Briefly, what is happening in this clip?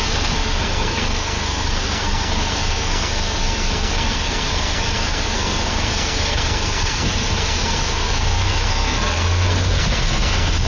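4x4 vehicle driving slowly off-road: a steady, low engine and drivetrain rumble with a few scattered knocks.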